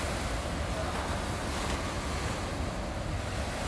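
Wind buffeting the microphone with a heavy low rumble, over a steady wash of sea.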